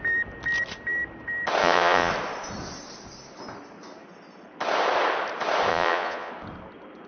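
Sputnik 1's radio signal: a steady, high single-pitched beep repeating about two and a half times a second, which stops about one and a half seconds in. After it come two loud rushes of noise, each fading out over a second or two.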